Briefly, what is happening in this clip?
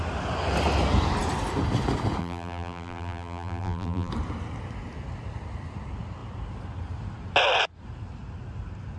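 Road traffic at a street crossing.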